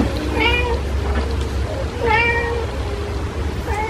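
Mother cat meowing: three short calls about a second and a half apart, each rising then falling in pitch, her "talking" on coming back to her kittens.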